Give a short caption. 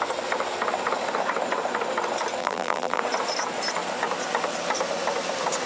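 Tracked hydraulic excavator's diesel engine running steadily while the machine handles steel-and-wood road plates.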